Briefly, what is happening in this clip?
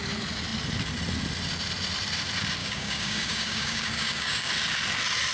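Battery-powered TOMY Plarail Eurostar toy train running on plastic track.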